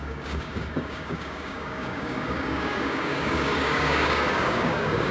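A passing road vehicle: its noise swells gradually to a peak about four seconds in, then fades, over a steady low hum.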